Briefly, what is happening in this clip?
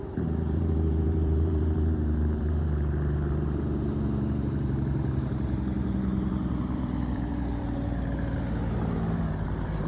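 Big-rig semi-truck diesel engines through tall straight stacks, several trucks one after another, running loud and barking on the engine (Jake) brake, the pitch sliding down as the revs fall. Loud stretches alternate with quieter gaps where one truck gives way to the next.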